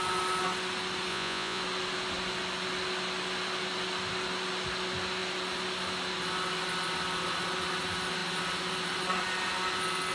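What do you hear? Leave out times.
CNC 3018 router's 500 W spindle running as a small end mill cuts into aluminium: a steady machining whine.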